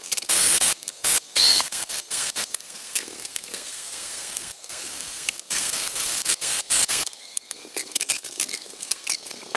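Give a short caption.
Hand tools and thin aluminium strips clicking, clattering and scraping on a workbench as the metal is cut and handled with snips and pliers.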